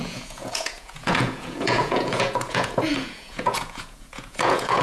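Small plastic toy house pieces clicking and knocking against each other and the tabletop as they are handled and pulled apart, a few separate knocks, with some soft children's murmuring between them.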